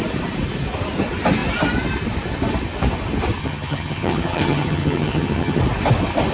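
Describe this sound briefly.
Indian Railways passenger coach running at speed, heard from its window: a steady rumble of the wheels on the rails, with sharp clickety-clack knocks at uneven intervals as the wheels pass over rail joints.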